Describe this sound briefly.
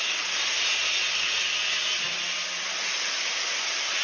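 Power grinder cutting through a steel wire grate, throwing sparks.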